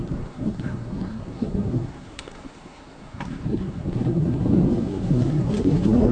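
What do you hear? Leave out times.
Wind buffeting an outdoor microphone.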